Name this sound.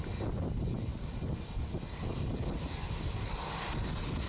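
jet engine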